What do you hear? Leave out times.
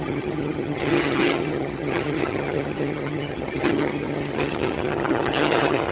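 Train running at speed across a river bridge, heard from its open doorway: a steady rumble with irregular sharp clacks of wheels over rail joints.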